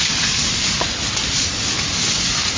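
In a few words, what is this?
frying pan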